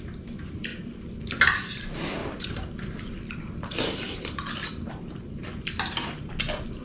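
Metal spoon scraping and clinking against a steel dinner plate in scattered short clicks, with chewing.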